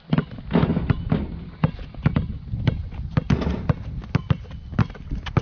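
Basketballs being dribbled hard on a rubberized outdoor court: an irregular string of sharp bounces, about three a second, from more than one ball.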